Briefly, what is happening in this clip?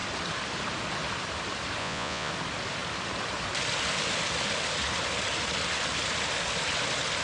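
Mountain valley stream rushing steadily.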